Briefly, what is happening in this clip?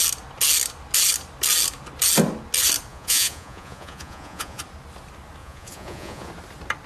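Hand ratchet wrench clicking as it backs out the shifter's 3/8-inch mounting bolts.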